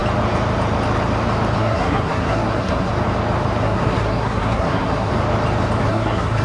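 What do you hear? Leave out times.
Heavy-haulage truck's diesel engine running steadily, a constant low drone with no breaks or changes.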